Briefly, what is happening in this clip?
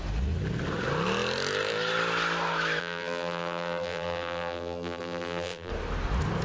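Mercedes C63 AMG's 6.2-litre naturally aspirated V8 being revved and driven hard.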